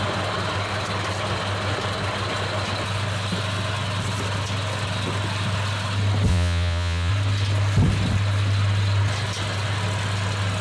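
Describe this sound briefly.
Vehicle engine idling with a steady low hum, with a few faint knocks and rustles as mushroom grow bags are pulled off wooden shelves.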